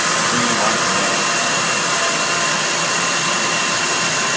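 The vacuum pump of a vacuum-forming machine running steadily as it draws a heated plastic sheet down onto the mould: a constant rushing noise with a thin high whine in it.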